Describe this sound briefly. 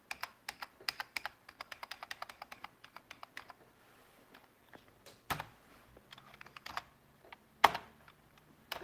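Keys of a full-size PS/2 computer keyboard being pressed: single keystrokes at irregular intervals.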